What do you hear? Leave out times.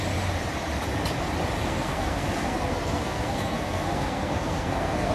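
Street ambience dominated by a motor vehicle's engine running nearby as a steady low rumble.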